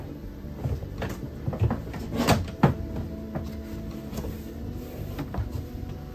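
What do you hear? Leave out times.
Scattered knocks, clicks and rustles of electrical cable being handled and pulled inside an RV kitchen cabinet.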